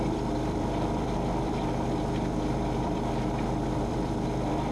Sound effects > Human sounds and actions
Low steady hum of a refrigerator compressor in the background.
appliance, compressor, fridge, hum, kitchen, low, refrigerator